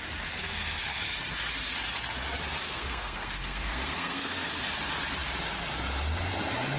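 An off-road SUV's engine labouring through mud and standing water, its revs wavering and then climbing near the end, over a steady rush of water noise.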